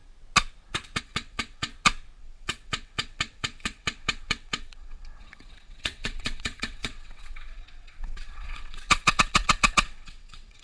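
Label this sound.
paintball marker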